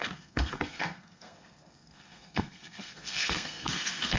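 Paper leaflets and a card rustling and crinkling as they are handled, with a few light taps and clicks; the loudest, longest rustle comes in the last second or so.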